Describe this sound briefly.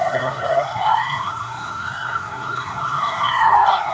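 Police vehicle sirens wailing, several at once.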